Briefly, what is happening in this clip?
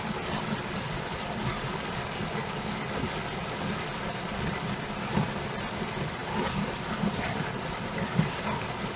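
Water rushing steadily through a small concrete sluice and over a river weir.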